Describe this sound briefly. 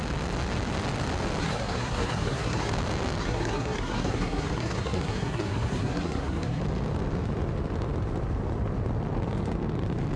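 Saturn V rocket launch: the F-1 engines' loud, steady, deep rumble.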